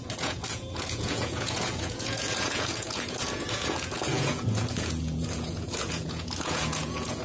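Plastic courier mailer bag crinkling and tearing as it is cut with scissors and pulled open, with a run of small crackles and clicks. There is one sharper, louder snap or thump about four seconds in.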